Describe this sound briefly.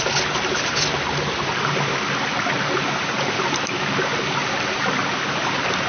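Steady rush of a shallow stream running over rocks.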